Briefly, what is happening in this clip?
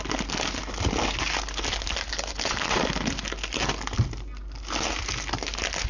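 Foil trading-card pack wrappers being torn open and crumpled by hand: irregular bursts of crinkling and ripping foil.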